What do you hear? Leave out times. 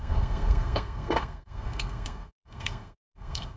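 Metallic clinks and clicks of hand tools and brake parts being handled, in short stretches that stop abruptly in dead silence several times.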